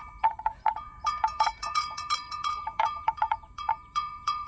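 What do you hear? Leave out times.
Livestock bell on a grazing water buffalo clanking irregularly as the animal moves its head to graze, in runs of rapid strikes broken by short pauses.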